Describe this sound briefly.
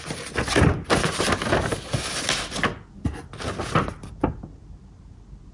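Paper being handled: a paper envelope and a folded letter rustling and crinkling, in two stretches of rustling with sharp crackles as the letter is taken out and unfolded.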